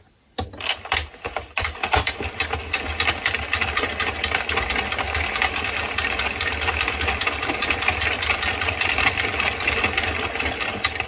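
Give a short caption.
Addi Express Kingsize circular knitting machine being hand-cranked, its plastic needles clicking and rattling quickly as they knit super chunky yarn.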